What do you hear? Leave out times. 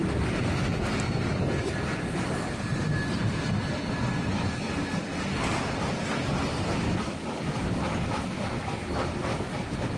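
Heritage passenger carriage rolling out along the track, heard at its open window.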